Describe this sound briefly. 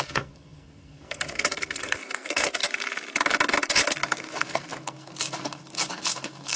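Hands squishing, pressing and stretching foamy slime on a plate and in a glass dish: a dense string of small wet crackles and pops, with occasional knocks of slime and fingers on the dish.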